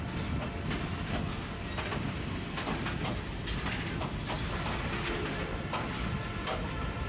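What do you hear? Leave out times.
Freight train of steel gondola cars rolling past: a steady, loud rumble of steel wheels on rail, with irregular sharp clicks and clanks as the wheels pass over rail joints.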